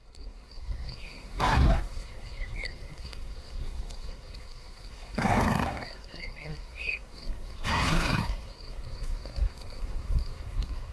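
A horse snorting, blowing out through its nostrils three times a few seconds apart, with small birds chirping faintly between the snorts.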